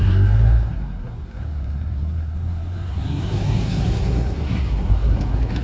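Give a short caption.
Freight train container wagons rolling over the level crossing.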